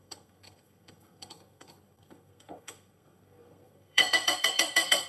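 Metal fork mixing a liquid marinade in a glass mixing bowl: faint scrapes and clicks, then, about four seconds in, a fast run of clinks against the glass, about seven a second, with the bowl ringing.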